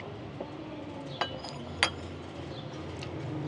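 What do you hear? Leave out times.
Eating utensils clinking against bowls and the hotpot: a few sharp clinks.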